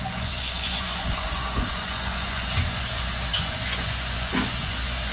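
Steady hiss with a low hum underneath, broken by a few light knocks.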